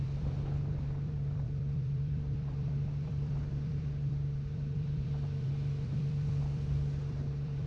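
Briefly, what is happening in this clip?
Motorboat engine running at a steady, unchanging pitch while underway, with water rushing past the hull and wind buffeting the microphone.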